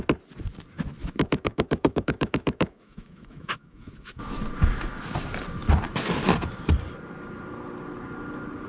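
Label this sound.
mallet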